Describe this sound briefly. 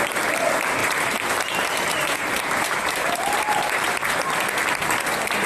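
Audience applauding.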